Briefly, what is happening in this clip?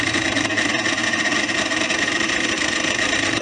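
Small benchtop milling machine running.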